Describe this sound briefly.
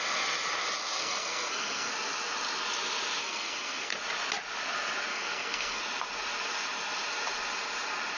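Beef and tomatoes sizzling in a frying pan over a Fire Maple Fixed Star X2 gas stove, with the burner's steady hiss underneath. A metal spoon clicks against the pan a few times while the food is stirred.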